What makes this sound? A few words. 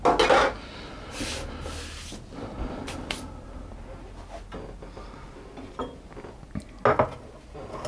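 kitchen utensils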